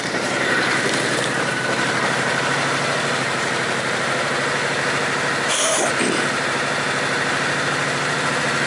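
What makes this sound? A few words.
motorcycle engine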